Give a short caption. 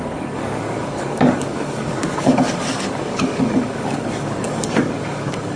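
Light clicks and knocks of an HO gauge model locomotive being handled and set down onto its track.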